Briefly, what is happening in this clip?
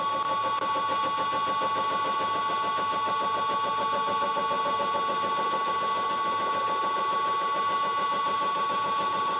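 Vintage Karger lathe running an 80 mm carbide-insert face mill (shell mill) through a face-milling cut on a steel block: a steady whine from the lathe over the fast, fine rattle of the inserts cutting.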